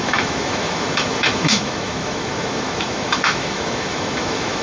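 Small sharp clicks and taps of plastic and metal parts being handled while an HP G60 laptop is reassembled, about half a dozen scattered through, the loudest a little over one and a half seconds in, over a steady faint hiss.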